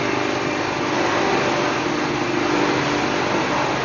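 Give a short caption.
Forage chopper running at a steady pitch while chopping grass for silage.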